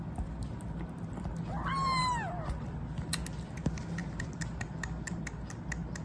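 A kitten gives one mew that rises and falls, then makes quick wet clicks about four times a second as it suckles milk from a feeding syringe.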